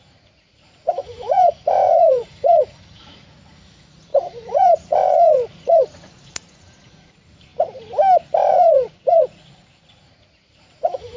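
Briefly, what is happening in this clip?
Spotted dove (tekukur) cooing its 'kuk 1' call over and over.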